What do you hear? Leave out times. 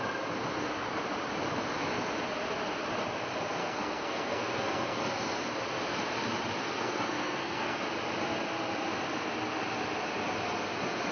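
300 series Shinkansen train running past close by: a loud, steady rush of wheels on rails and air, with a faint whine gliding in pitch through it.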